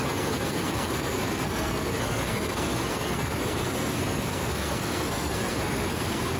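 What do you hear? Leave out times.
Level 6 whitewater rapids of the Niagara River rushing: a loud, steady, unbroken wash of water noise.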